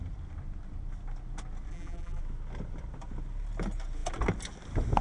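Car engine running low, heard from inside the cabin as the car pulls into a garage, with a cluster of clicks and knocks about three and a half seconds in.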